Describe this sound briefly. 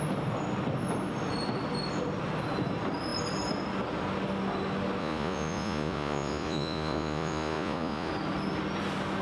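Buenos Aires Subte Line A series 200 train running slowly into the depot tunnel, growing steadily louder as it approaches.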